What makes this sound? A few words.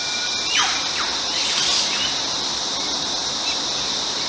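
insects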